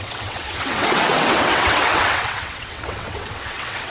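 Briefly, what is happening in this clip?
Small waves lapping onto a pebble beach.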